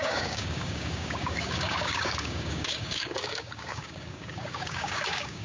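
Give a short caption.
Shallow ditch water running.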